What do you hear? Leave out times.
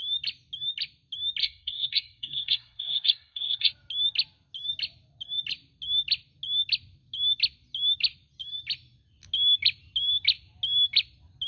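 Caged prenjak songbird calling.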